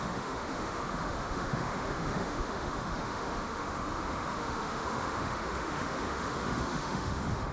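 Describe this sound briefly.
Sea surf surging and breaking over the boulders of a rock seawall, with wind on the microphone, as one steady rush of noise.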